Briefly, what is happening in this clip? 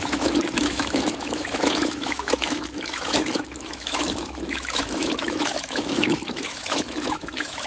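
Water sloshing and trickling in a plastic bucket as gloved hands squeeze and rinse a freshly dyed cloth, wringing the excess dye out in irregular squelches and splashes.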